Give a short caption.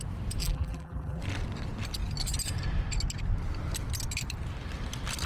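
Paper instruction sheets rustling and crinkling as they are handled, with scattered sharp clicks, over a steady low rumble.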